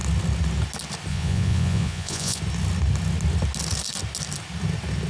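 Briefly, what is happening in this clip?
Wax crayon scratching across paper in several short bursts of strokes.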